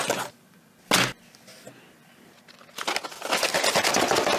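A paperboard Chicken McNuggets box being handled. There is one sharp knock about a second in, then from about three seconds a quick, dense run of crackling that grows louder.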